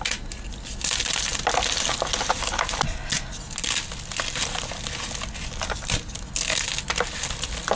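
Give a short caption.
Blocks of gym chalk squeezed and crumbled by hand, giving an irregular run of soft crunches and sharp crackles as the chalk breaks apart into powder.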